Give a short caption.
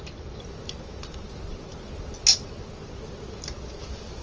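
Spoon clinking and scraping against a plate while eating rice, in irregular small clicks.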